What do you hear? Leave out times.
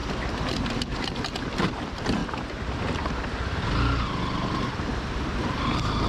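Bajaj Pulsar motorcycle engine running at low speed over a loose rocky dirt track, its note rising and falling several times, under wind rushing on the microphone.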